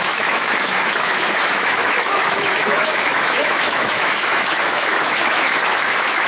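Audience applauding steadily, a dense patter of many hands clapping at once, with a few voices in the crowd.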